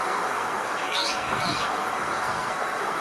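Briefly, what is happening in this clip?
Brown-eared bulbul calling.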